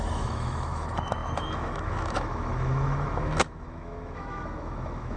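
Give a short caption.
Cummins ISC inline-six diesel of a 2002 Blue Bird CS transit bus pulling away and accelerating, its engine note rising in steps.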